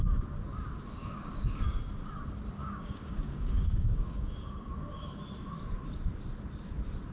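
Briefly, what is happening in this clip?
Birds calling at dawn.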